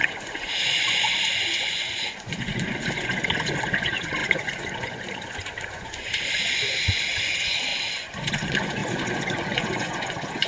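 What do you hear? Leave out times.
Scuba diver breathing through a regulator underwater.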